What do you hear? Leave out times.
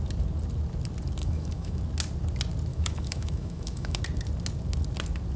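Wood fire burning in a fireplace grate, crackling with frequent irregular sharp pops over a steady low rumble of the flames.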